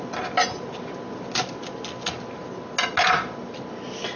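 Chef's knife cutting cauliflower on a wooden cutting board while florets are broken off by hand: a few scattered knocks and cracks, the loudest cluster a little over two and a half seconds in.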